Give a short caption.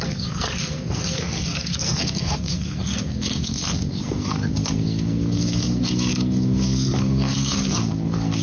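Thin bamboo stick scraping and jabbing into damp soil and crunching the loose clods while digging out a crab burrow.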